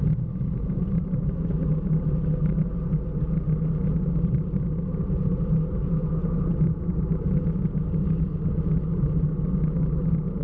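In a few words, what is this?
jet ski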